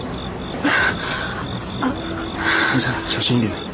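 Crickets chirping in a steady, evenly pulsed high trill, with a few louder short noises over it, about a second in and again near three seconds.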